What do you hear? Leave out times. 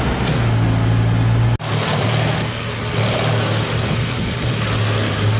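Machinery running with a steady low drone.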